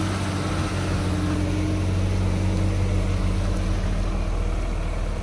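Diesel engine of a loaded Tata truck running with a steady low drone as the truck drives slowly past close by, pulling up the incline.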